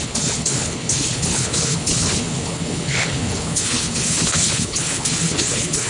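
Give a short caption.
Air-powered spray gun hissing as it sprays clear coat onto an alloy wheel's rim, in quick repeated pulses. This is the final burn-in coat of clear, laid on to melt the new clear into the old clear at the repair.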